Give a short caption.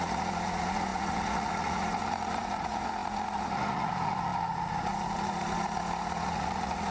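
Swissauto 250 kart engine at racing speed, revving up and falling away again and again, with several sudden pitch changes as it is driven through a lap.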